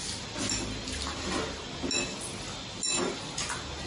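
Kitchen utensils handled and clinking against a bowl, with a few light clinks, the sharpest about two and three seconds in.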